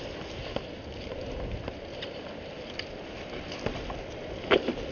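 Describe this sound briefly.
Mountain bike rolling down a rough dirt and grass trail: steady tyre rumble and wind on the microphone, with a few sharp knocks and rattles from the bike over bumps.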